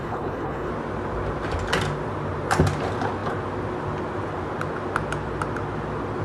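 Small hard plastic toy pieces clicking and tapping as they are handled and set down: a couple of sharper clicks about one and a half and two and a half seconds in, then a few light ticks, over a steady background hum.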